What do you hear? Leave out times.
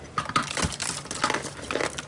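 A block of white chalk being bitten and chewed.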